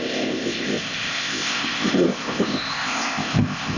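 Road traffic: cars passing on a highway, a steady rush of tyre and engine noise.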